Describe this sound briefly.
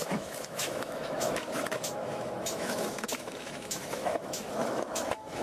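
Skateboard wheels rolling on smooth concrete: a steady rumble broken by frequent sharp clicks.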